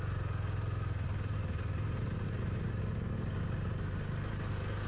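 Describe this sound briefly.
Husqvarna Svartpilen 401's single-cylinder engine running, loud and steady.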